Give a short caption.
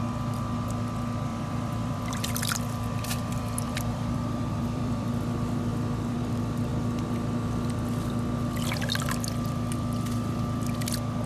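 A motor runs with a steady hum while water in a flooded pipe trench sloshes and splashes now and then as an arm works under the surface.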